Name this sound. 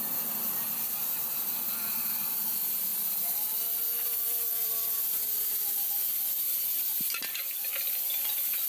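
machine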